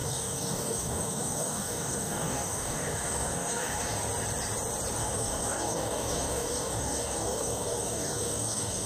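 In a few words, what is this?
insects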